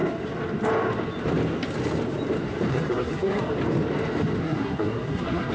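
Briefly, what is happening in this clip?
Running noise of an E531 series electric train heard from just behind the driver's cab, its wheels clattering over rail joints and points.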